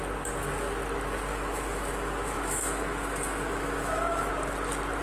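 Spoon stirring fenugreek leaves through thick, wet masala in a pan: soft squishing with a few light clicks, and a sharper tap near the end.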